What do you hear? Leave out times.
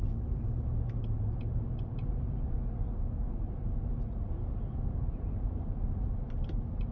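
Road noise heard inside a car cruising at highway speed: a steady rumble of tyres and engine.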